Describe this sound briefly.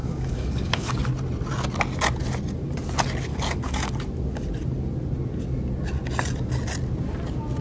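Scissors cutting construction paper: short, irregular snips, some in quick clusters, cutting around a small glued-on paper circle.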